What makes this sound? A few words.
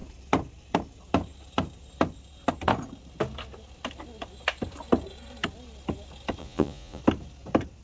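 wood striking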